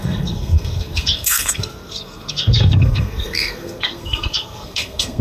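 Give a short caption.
Rose-ringed parakeets chirping: many short, high calls scattered through.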